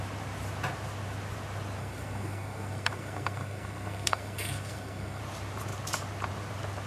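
A steady low hum with a few faint, scattered clicks and rustles as a hand strokes a cat's fur on a leather seat.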